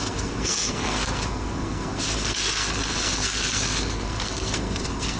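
Brown paper bag crinkling faintly as it is handled, a few light rustles over a low steady hum.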